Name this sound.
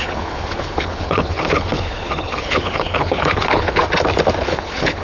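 stones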